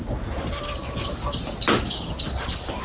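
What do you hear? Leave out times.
Scattered sharp clicks and knocks of a knife working raw potatoes as they are peeled, with a small songbird singing several short runs of quick, high, evenly repeated notes.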